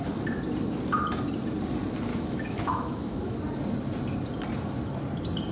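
Short drip-like plinks and small chirps, roughly one a second, over a steady low hum.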